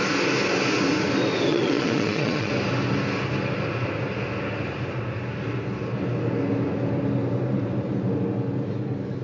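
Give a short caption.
An aircraft passing low overhead.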